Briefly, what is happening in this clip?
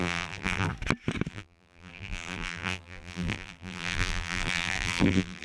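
Handling noise from a carried action camera.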